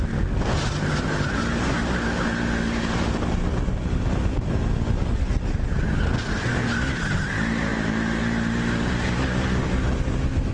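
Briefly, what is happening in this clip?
Onboard sound of a KZ shifter kart's 125cc two-stroke engine at racing speed. Its pitch climbs and drops back again and again as the driver works through the gears and brakes for corners.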